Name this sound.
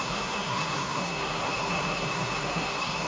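power drill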